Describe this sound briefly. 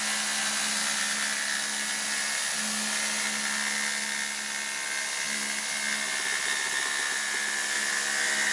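Metabo electric jigsaw running and cutting lengthwise through a wooden board: a steady motor hum with the blade's fast reciprocating chatter.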